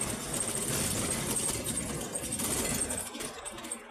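A vehicle engine running, growing louder through the middle and fading near the end.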